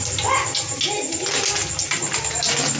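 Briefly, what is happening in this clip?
Cumin seeds crackling in hot oil in an aluminium pot, with irregular sharp pops and spits.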